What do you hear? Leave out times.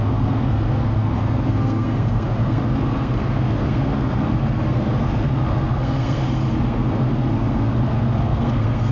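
Steady road noise inside a moving car's cabin: engine and tyre drone with a strong low hum, and a few faint ticks.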